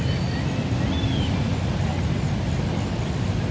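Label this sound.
eagle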